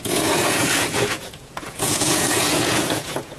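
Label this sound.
floral foam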